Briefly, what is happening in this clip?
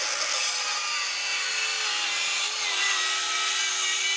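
Short scrapes and taps of a steel square and pencil on a pressure-treated wooden post.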